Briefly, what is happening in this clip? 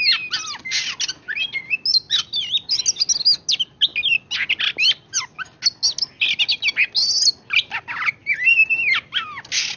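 Oriental magpie-robin singing: a long, unbroken run of rapid, varied whistled phrases, trills and chatters, with only short pauses.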